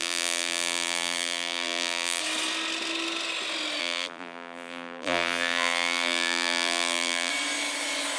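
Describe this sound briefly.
Bosch mitre saw's motor spinning up with a rising whine and its blade cutting through wooden boards, in two runs.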